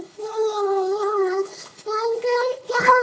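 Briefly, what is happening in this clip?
Toddler boy singing long wordless notes.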